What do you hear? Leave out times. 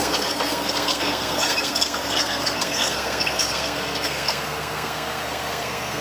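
Bulldozer working, its engine running under load amid dense clanking and scraping from the tracks and blade.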